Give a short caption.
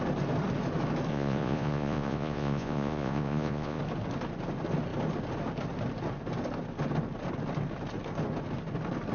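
Heavy rain hitting a car, heard through an open side window as a dense rush full of drop impacts.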